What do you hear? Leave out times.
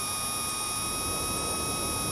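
Steady, muffled cabin drone of a Cessna 172 in flight, from its engine, propeller and airflow, with a steady high-pitched whine over it.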